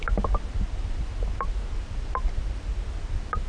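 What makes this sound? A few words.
water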